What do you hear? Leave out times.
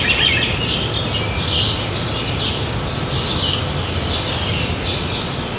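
Small birds chirping and calling.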